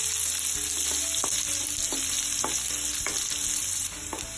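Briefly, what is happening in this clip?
Sliced onions sizzling in hot ghee in a kadai, stirred with a wooden spatula that scrapes and clicks against the pan.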